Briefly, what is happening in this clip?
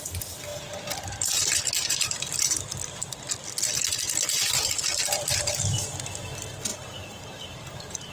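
Coconut-milk vegetable stew simmering in a metal pan, bubbling and popping in stretches.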